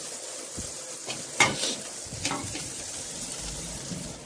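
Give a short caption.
Salmon steaks sizzling on a hot grill grate, with a few sharp clinks and scrapes of metal utensils against the grate.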